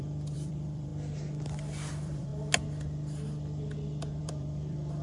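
Clicks of a car's dashboard or infotainment controls being pressed, a few faint ones and one sharper click about two and a half seconds in, over a steady low hum in the car cabin.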